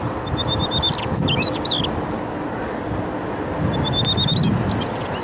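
A songbird singing two phrases, each starting with a quick run of even high notes and ending in a few sweeping, up-and-down notes. The first comes under half a second in, the second about three and a half seconds in.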